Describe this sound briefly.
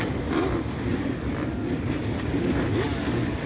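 A large pack of motocross dirt bikes running together on a start line: a dense, steady engine din with individual engines revving up and down through it.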